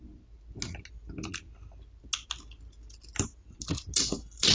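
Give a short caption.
Smartphone battery being pried up and peeled off its adhesive, with irregular crackling and tearing of the adhesive and plastic pull pouch and scattered sharp clicks.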